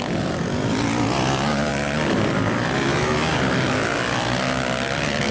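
Dirt bikes racing round a motocross track, their engines running hard with the pitch rising and falling as the riders rev and ease off.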